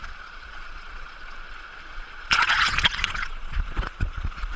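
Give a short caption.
Stream water rushing through and over an Eldorado sluice box, heard close up at the water's surface, with scattered clicks and knocks.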